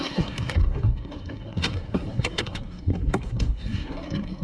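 Wind rumbling on the microphone, with scattered sharp clicks and knocks at irregular moments.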